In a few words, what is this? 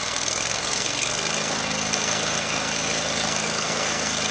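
lawn tractor engine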